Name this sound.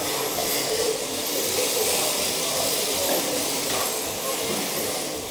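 RC car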